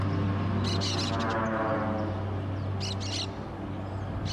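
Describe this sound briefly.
Air Tractor 502 crop duster's turboprop engine and propeller going past low and away.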